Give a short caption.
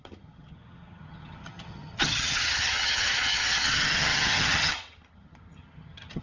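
Impact wrench driving the transmission-to-engine bolts home in three long bursts, with sharp metal clicks and knocks of the tool and bolts between them.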